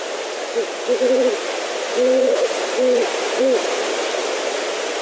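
An owl hooting: a series of about six short, low hoots, one of them wavering, over a steady hiss.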